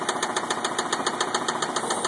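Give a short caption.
A 2004 Mazda 6 engine running steadily at idle with a rapid, even knock, taken by the owner for rod knock.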